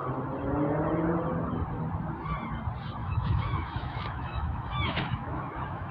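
Domestic cat giving a long, drawn-out meow that ends about half a second in, then scattered short chirps of small birds.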